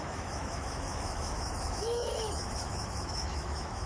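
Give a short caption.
Backyard outdoor ambience: a steady low rumble with a faint, high, pulsing insect-like chirring.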